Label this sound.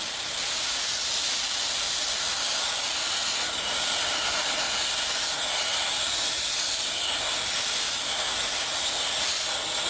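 foundry equipment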